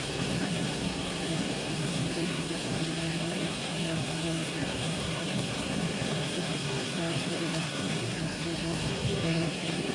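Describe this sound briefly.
Metal-cutting band saw running and sawing through a round metal bar: a steady motor hum under the blade's continuous cutting noise.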